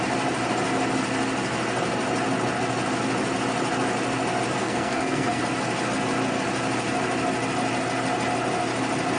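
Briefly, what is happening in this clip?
Metal lathe running steadily with the chuck turning, taking a light cut across the face of the work. The running gives an even hum with a few steady tones in it.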